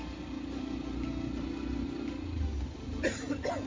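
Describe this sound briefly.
Motorcycle engine running steadily while the bike is ridden along a road.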